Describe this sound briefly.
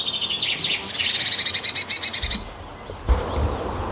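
Great grey owl fledglings giving begging calls: several bouts of high, wavering calls, with a few sharp clicks in between. A stretch of steady rushing noise comes between the first two bouts.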